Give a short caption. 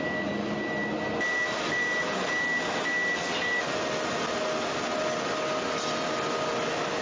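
Heavy hydraulic forging press machinery running.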